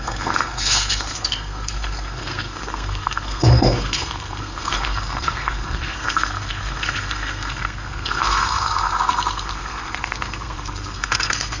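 Cream sauce bubbling in a frying pan as fresh tagliatelle is tipped in and stirred through with a spatula, the spatula scraping the pan, with one sharp knock nearly four seconds in and a quick run of scraping strokes near the end.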